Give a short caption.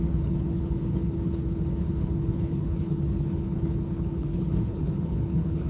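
Steady cabin noise inside an Airbus A320-214 on the ground with its CFM56 engines at idle: a low rumble with a steady hum over it.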